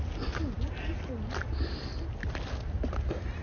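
Footsteps and scattered small snaps in riverside undergrowth, with faint voices in the background and a low rumble underneath.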